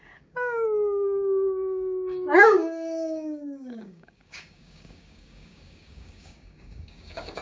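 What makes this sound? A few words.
dog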